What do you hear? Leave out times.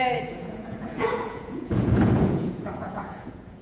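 A border collie barking in short, sharp barks several times while running an agility course, mixed with a man's shouted calls to the dog.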